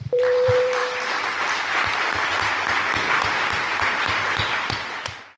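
Audience applauding, with many separate claps standing out. It starts about half a second in, with a short steady tone sounding for about a second at the onset, and fades out near the end.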